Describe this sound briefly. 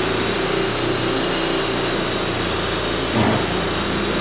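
Electric random orbital polisher running steadily, its terry cloth pad buffing scratch-remover polish on a powder-coated refrigerator door.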